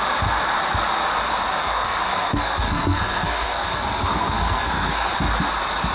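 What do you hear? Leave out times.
Evening insect chorus: a steady high buzz with short chirps repeating at an even pace.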